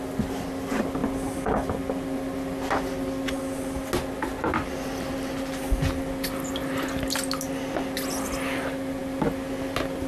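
Wet handling sounds of a photographic print at a water wash bowl: scattered drips, small splashes and light knocks, a few louder ones in the first five seconds, over a steady low hum.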